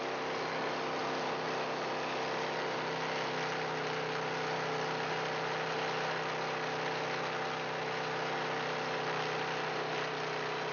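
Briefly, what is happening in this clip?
Jet boat engine running at a steady cruising speed.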